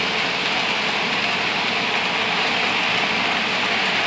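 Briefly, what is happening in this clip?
HO scale model train (an Athearn Blue Box GP40 locomotive pulling freight cars) running on layout track: a steady whirring hiss of the locomotive's motor and the wheels rolling on the rails, swelling slightly a couple of times.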